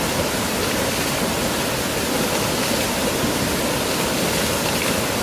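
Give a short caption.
Loud mountain river flowing fast over rocks in rapids: a steady, even rush of water.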